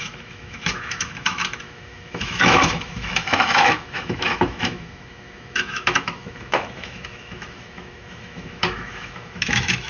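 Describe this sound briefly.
Screwdriver turning the screws that hold a CPU cooler to a desktop motherboard: scattered small clicks, ticks and scrapes of metal on metal and plastic.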